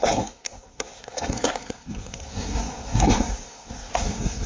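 A Chesapeake Bay Retriever puppy swimming, its paws paddling and splashing the water in irregular bursts.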